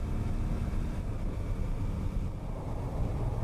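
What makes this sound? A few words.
motorcycle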